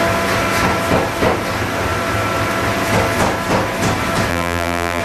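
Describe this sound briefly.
Metalworking workshop noise: repeated hammer strikes and metal clinks over a steady machine hum.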